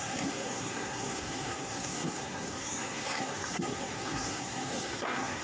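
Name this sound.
ambience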